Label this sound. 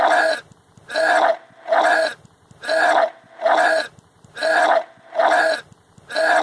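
person vomiting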